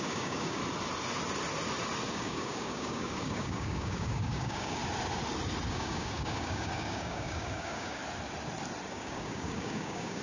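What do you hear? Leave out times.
Rough sea surf breaking and washing up a sandy shore and against rocks and a concrete pier, rising and falling with each wave.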